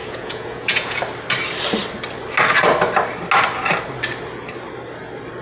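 Metal tongs and a serving spoon clinking and scraping against a pan as food is lifted out onto a plate, a scatter of short clinks and knocks, busiest in the middle.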